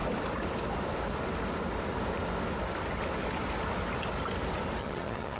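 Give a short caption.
Steady low rumble of the MV Coho car ferry's engines as she manoeuvres into the slip.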